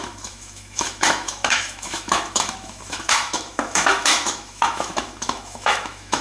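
Hands kneading stiff wheat-flour dough in a stainless steel bowl: a run of short, irregular slaps and knocks, about two a second, as the oiled dough is pressed and folded against the bowl.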